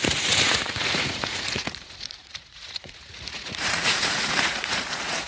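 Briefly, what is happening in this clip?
Dry fallen beech leaves rustling and crackling in irregular bursts as a hand pushes through them.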